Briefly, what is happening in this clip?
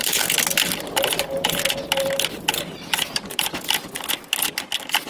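Plastic clicking and rattling from a toy foam-dart blaster being handled.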